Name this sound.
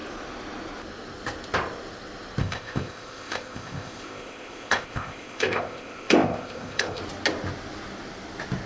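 knocks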